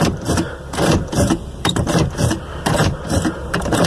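A key ring jingling and clicking as the key is pushed into and pulled out of a Nissan ignition lock over and over, a few clicks a second. This is the in-and-out key cycling that puts the car's keyless-entry system into remote-programming mode.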